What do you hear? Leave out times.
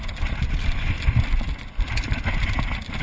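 Mountain bike running fast down a dirt and gravel trail: a steady rush of tyre noise and wind on the microphone, with a couple of knocks and rattles from the bike going over bumps.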